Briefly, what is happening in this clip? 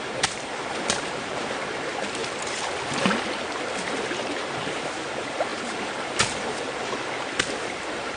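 Water running steadily, as in a stream, with many short sharp sounds over it throughout.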